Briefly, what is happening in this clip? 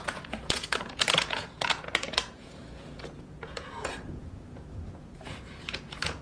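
Foil butter wrapper crinkling as it is unfolded off a block of butter.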